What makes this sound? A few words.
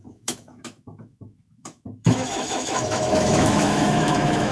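backhoe engine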